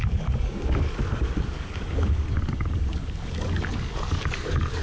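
Water splashing and sloshing along a boat's hull around a sailfish held alongside to revive it, with a steady low rumble underneath.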